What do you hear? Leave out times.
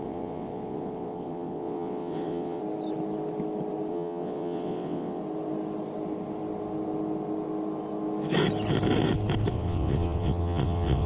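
A boat motor humming steadily.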